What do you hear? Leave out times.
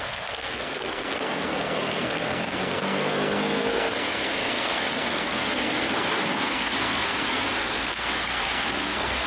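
Steady rain on wet pavement and road, an even hiss, mixed with traffic on the wet street.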